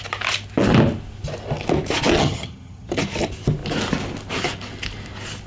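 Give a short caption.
Cardboard boxes being handled on a table: several sharp knocks and thumps, with stretches of cardboard rustling and scraping as the inner box is slid out of the shipping carton.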